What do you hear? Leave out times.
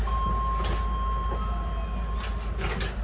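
Docklands Light Railway train standing at a station platform, its equipment giving a steady low hum.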